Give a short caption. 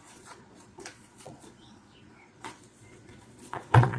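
Tarot cards being handled and laid on a cloth-covered table: a few faint, scattered clicks and taps.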